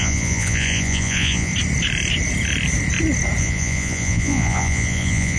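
Frogs croaking in short repeated calls over a steady high-pitched insect trill. The croaks die away about halfway through while the trill goes on.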